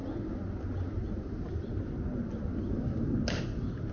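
A single sharp crack about three and a half seconds in, from a Tomb of the Unknown Soldier guard's drill during the changing of the guard, over steady low outdoor background noise.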